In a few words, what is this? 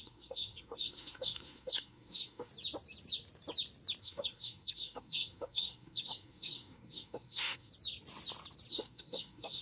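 parakeet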